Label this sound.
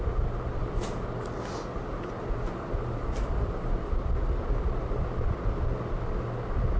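background noise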